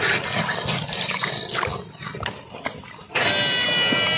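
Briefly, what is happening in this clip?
A cast with a Shimano DC baitcasting reel: a click.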